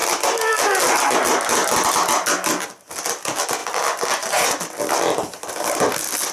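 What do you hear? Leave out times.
Heart-shaped Mylar foil balloon being squeezed and pressed hard between the hands, its foil skin crinkling and crackling without a break.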